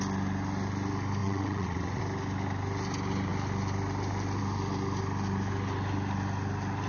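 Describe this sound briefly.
After a brief silence, a Honda HRN walk-behind lawn mower's four-stroke engine runs steadily under load as it cuts grass.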